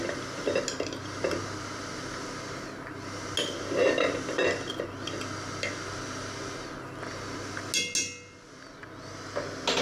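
Pots and metal utensils clinking and knocking in several short clusters, the loudest a ringing metal clink about seven and a half seconds in, over a steady low sizzle from a pot heating on the hob.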